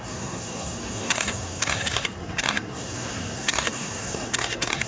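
Camera shutters firing in quick bursts of clicks, about six bursts over a few seconds, as photographers shoot in rapid succession.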